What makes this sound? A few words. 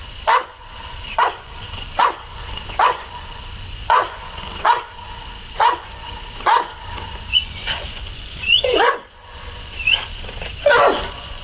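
dog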